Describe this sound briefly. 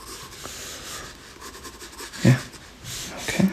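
4B graphite pencil sketching on sulphite drawing paper: faint, quick scratching strokes.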